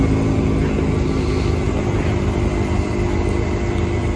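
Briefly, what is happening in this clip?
Motor vehicle engine running steadily, a low even hum over a rumble.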